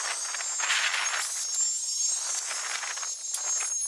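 Cordless drill driving a deck screw into a wooden deck railing: a rough grinding noise as the screw bites into the wood, swelling and easing, loudest about a second in.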